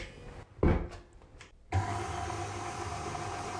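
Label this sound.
stand mixer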